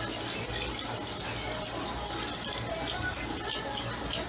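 Kitchen faucet running steadily into a stainless steel sink, the stream splashing over hands rinsed beneath it.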